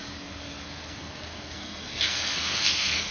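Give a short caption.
Gas torch flame hissing steadily as it heats a steel flange on a gearbox shaft.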